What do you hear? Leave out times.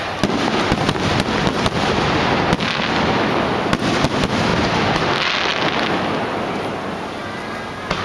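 Aerial fireworks display: shells bursting overhead in a near-continuous barrage of bangs and dense crackling.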